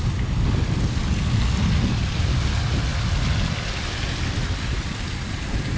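Wind buffeting the camera's microphone, a steady low rumble.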